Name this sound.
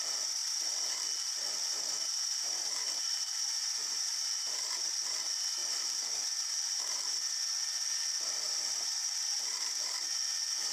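milling machine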